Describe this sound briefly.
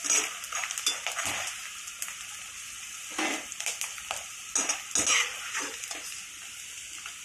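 Edible gum (dink) frying in hot ghee in a kadhai, sizzling, while a spoon stirs and scrapes against the pan in many short strokes.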